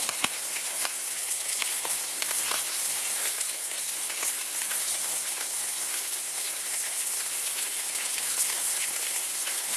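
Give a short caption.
Water raining down in many thin streams and drips from a rock overhang, splashing onto the stones below as a steady, rain-like pattering.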